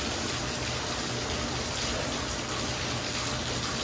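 Rain falling steadily on a wet paved yard, an even hiss with no distinct drops or breaks.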